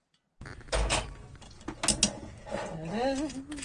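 Whiskey bottle being opened by hand: a knock, then sharp clicks of the cap and glass as the top is twisted off, with a short wavering squeak-like tone near the end.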